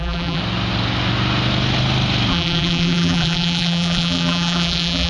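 1993 Ford F-250's 460 big-block V8 running through homemade single-chamber mufflers as the truck drives past, giving a deep exhaust note. The pitch climbs at first, then holds steady while the sound grows louder, and it shifts abruptly near the end.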